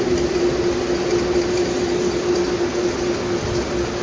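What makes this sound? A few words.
machine hum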